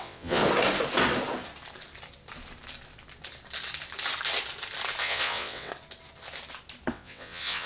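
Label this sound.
plastic wrapping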